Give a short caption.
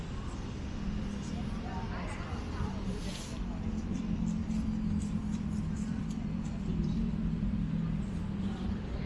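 City street ambience: a steady low hum of vehicle engines and road traffic, with voices of passers-by in the background.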